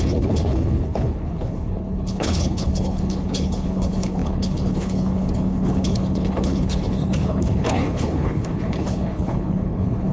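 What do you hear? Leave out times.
Manual pallet jack clanking and rattling as a loaded pallet is worked across a box truck's diamond-plate steel floor, in irregular knocks and clicks over a steady low hum.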